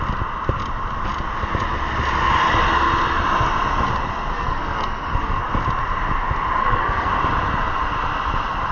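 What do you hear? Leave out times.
Motorcycle riding along: steady wind rush on the microphone over road and engine noise, with a constant mid-pitched hum and no sharp events.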